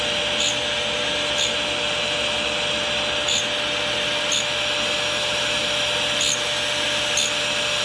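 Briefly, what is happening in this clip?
Toolpost grinder's electric motor and cup wheel running with a steady whine and hiss while grinding a lathe tool bit.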